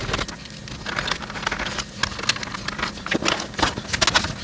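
Scattered small clicks, taps and scrapes of a PowerBook G3 laptop's plastic case and screen bezel being handled, with one louder knock about four seconds in.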